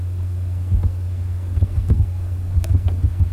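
A steady low hum runs throughout, with a scattered handful of soft clicks and knocks over it.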